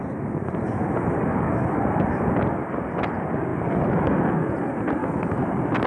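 Steady jet noise from a Saab JAS 39 Gripen fighter's Volvo RM12 turbofan engine as it flies overhead, with a few faint crackles.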